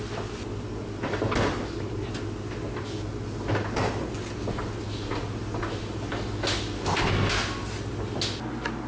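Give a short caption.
Household handling sounds.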